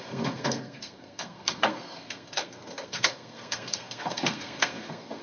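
Irregular clicks and clatter of a vintage gated Otis elevator's car gate and hall door being opened, with footsteps stepping out.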